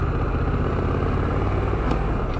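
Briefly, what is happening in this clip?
Honda Rebel 1100's parallel-twin engine running at a steady speed.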